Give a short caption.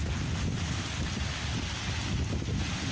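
Heavy rain pouring steadily onto a street and pavement, with gusty wind buffeting the microphone and making a low rumble that is the loudest part.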